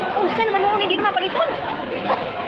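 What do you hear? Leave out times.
Conversation: several voices talking over one another, with a hum of other diners' chatter behind.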